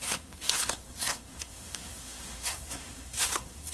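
Fluffy cloud slime squeezed and pulled apart by hand, making faint, short soft rustles and tearing sounds in irregular bursts, a couple each second.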